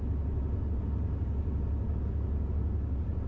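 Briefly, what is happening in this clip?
V/Line A class diesel-electric locomotive running under a steady low engine drone, heard from the cab.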